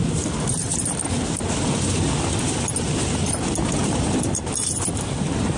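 Open safari jeep driving: a steady low engine and road rumble, with light rattling and clinking from the vehicle.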